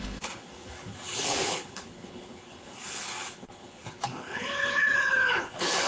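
Kitten hissing defensively at a dog leaning over it: two short hisses, then a drawn-out yowl about four and a half seconds in that rises and falls in pitch, then a louder hiss.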